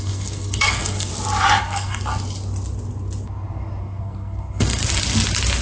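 Egg-and-flattened-rice adai sizzling in oil on a nonstick tawa, with a metal spatula scraping and clicking under it from about half a second in. The sizzle drops lower in the middle and comes back louder near the end, then cuts off suddenly.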